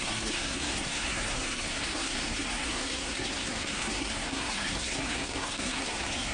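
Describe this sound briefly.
A water fountain splashing and pouring steadily.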